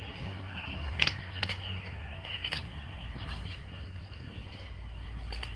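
Outdoor background noise: a steady low rumble with a few faint bird chirps and light clicks scattered through it.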